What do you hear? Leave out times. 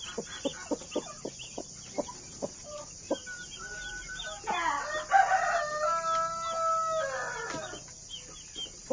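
Chickens calling in a coop: a blue mother hen clucking in a steady run of short calls among her peeping chicks.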